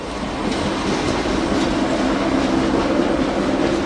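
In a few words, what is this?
train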